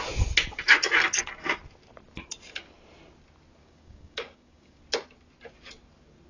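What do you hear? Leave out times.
Irregular clicks, light rattles and scratchy rubbing of metal and plastic as a 120 mm fan is fitted onto a Thermalright Assassin X 120R SE V2 tower CPU cooler with its wire fan clips.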